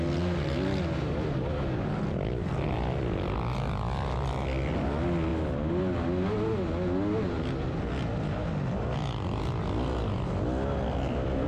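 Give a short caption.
Motocross bike engine heard up close from the bike itself, revving hard and falling back again and again as the rider accelerates, shifts and brakes through the course.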